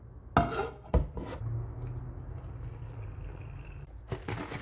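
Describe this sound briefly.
Kitchen handling sounds: a glass jar and bottles knocked down on a counter.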